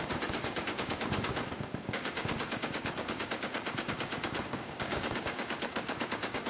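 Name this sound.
machine gun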